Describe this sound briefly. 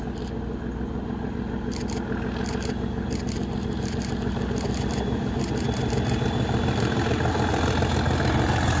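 Class 37 diesel locomotive with an English Electric V12 engine approaching and passing close beneath.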